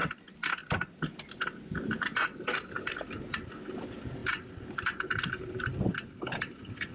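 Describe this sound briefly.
Folding bicycle rattling and clattering as it is ridden over a paved path: irregular clusters of sharp metallic clicks over a steady hum.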